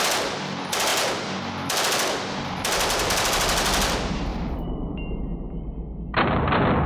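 CETME LC roller-delayed 5.56 mm rifle firing on full auto: several long bursts of rapid shots, one after another. The rate of fire is very fast, which the shooters put a little above its 650–850 rounds-per-minute spec. About two-thirds of the way through, the fire turns duller.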